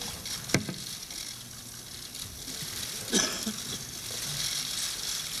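Steady hall ambience with a low hum, broken by one sharp knock about half a second in and a short clatter of handling noise around the middle.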